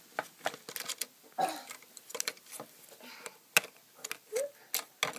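LEGO bricks being handled and pressed onto a model: irregular sharp plastic clicks and taps.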